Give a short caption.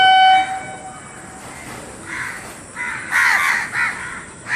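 Crows cawing repeatedly while a Vande Bharat Express train approaches.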